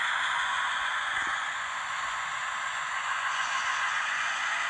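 Broadway Limited N scale E6A diesel model's onboard sound decoder playing its diesel engine running sound through the tiny speaker: a steady, thin engine noise with almost no bass, as the locomotive creeps along at its slowest speed.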